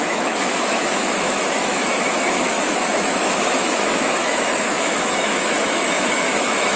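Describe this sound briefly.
Rushing water of a swollen, fast-flowing flooded river running over rapids, a steady hiss-and-rush of current.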